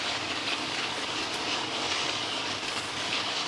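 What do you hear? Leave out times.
A vehicle running steadily: a constant engine and road rumble that holds the same pitch and speed throughout.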